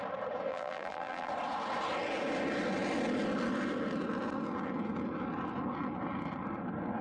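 F-15 Eagle's Pratt & Whitney F100 turbofans at full afterburner on takeoff and climb-out: a loud, rough jet roar with crackling, swelling to a peak about halfway through and then easing as the jet pulls away.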